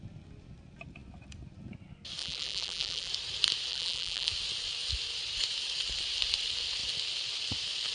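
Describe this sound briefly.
Marinated chicken tikka sizzling on a wire grill over glowing wood embers, a steady high hiss with scattered small crackles and pops.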